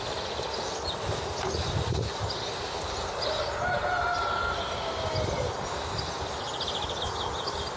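Outdoor ambience with small birds chirping and a rooster crowing at a distance near the middle. A sharp metal click comes about one and a half seconds in, with a softer one just after, as the steel parts of the hub's axle assembly are handled.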